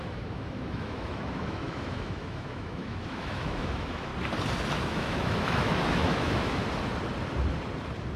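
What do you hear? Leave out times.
Small waves breaking and washing up a sandy beach. The surf swells and falls back in three slow surges.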